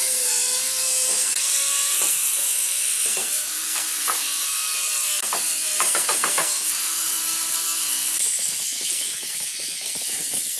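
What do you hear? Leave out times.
Woodworking workshop sounds in several short abrupt segments: hissy machine and tool noise with occasional knocks.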